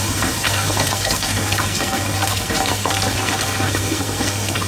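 Fizzy lemonade poured from a plastic bottle in a steady stream into a large glass bowl over ice cubes, splashing and fizzing with a fine crackle.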